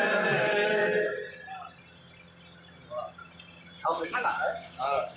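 A cricket chirping in a steady rapid pulse throughout. A sung phrase ends about a second in, and a man's voice comes in briefly later.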